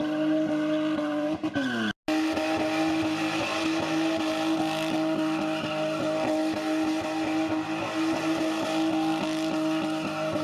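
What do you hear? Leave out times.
BMW saloon's engine held at high revs while its rear tyres spin and squeal in a smoky burnout.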